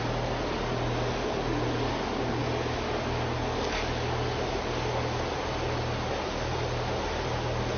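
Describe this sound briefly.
Steady machine noise, a fan-like whir over a low electrical hum.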